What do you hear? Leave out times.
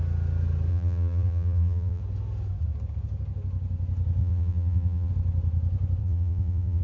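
Side-by-side UTV engine running while crawling over a rough dirt trail, its note rising and falling with the throttle, with occasional knocks from the machine jolting over ruts.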